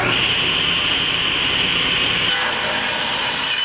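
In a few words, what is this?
table saw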